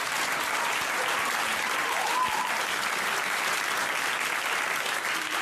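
Studio audience applauding steadily after a punchline, with a few voices calling out briefly in the crowd.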